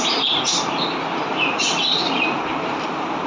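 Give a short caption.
Green parakeet chirping in many short, irregular high calls.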